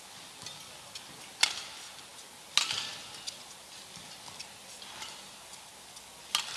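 Badminton racket strokes on a shuttlecock during a rally: three sharp hits, the first about one and a half seconds in, the next near three seconds in, the last near the end. Fainter taps come between them.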